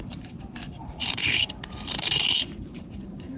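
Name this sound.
knife scraping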